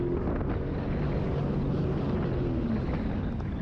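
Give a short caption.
Sea-Doo personal watercraft engine running under way, its pitch rising and falling several times with the throttle.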